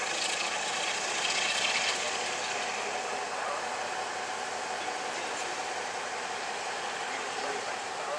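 Class 47 diesel locomotive's Sulzer V12 engine working steadily as the train pulls away, with the coaches rolling past close by.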